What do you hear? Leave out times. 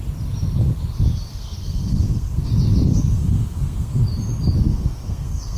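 Wind buffeting the microphone as a low, unsteady rumble, with faint birdsong: short high trills several times through it.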